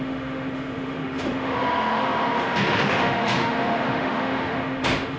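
Kitchen oven door being opened and shut as a cake pan goes in: a few short clicks and knocks, the sharpest near the end, over a steady low hum.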